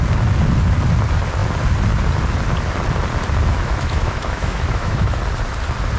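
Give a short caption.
Steady rain falling on grass and shallow marsh water, an even hiss.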